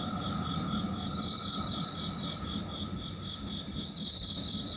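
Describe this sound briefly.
Crickets chirping: a steady, rapid high pulsing.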